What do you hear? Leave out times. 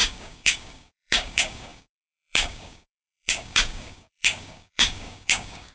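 Finger snaps and slaps on the thigh played together as a 5-against-4 polyrhythm: five evenly spaced snaps against four evenly spaced leg slaps in each cycle.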